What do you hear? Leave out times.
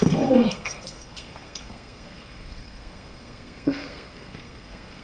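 Dogs playing.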